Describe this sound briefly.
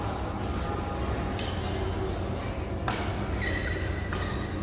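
Badminton rackets striking a shuttlecock during doubles rallies: sharp, irregular smacks.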